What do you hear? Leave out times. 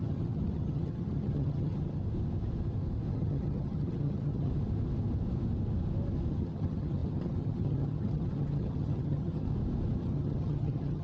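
Steady, loud low rumble inside the cabin of a Boeing 767-400ER on final approach: engine and airflow noise with the flaps extended for landing.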